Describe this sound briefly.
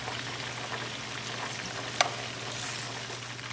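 Chicken wings deep-frying in hot oil in a stainless steel pan, a steady sizzle.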